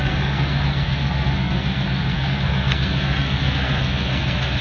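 A 2003 Ford F-250 Super Duty pickup's engine idling steadily.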